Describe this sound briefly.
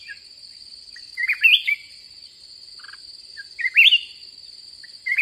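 Black-crested bulbuls calling.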